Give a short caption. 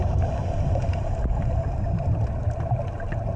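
Muffled underwater noise picked up through an action camera's waterproof housing.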